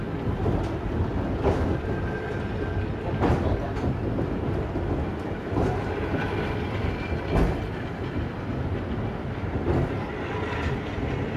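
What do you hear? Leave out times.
Myoken Cable funicular car running down its track.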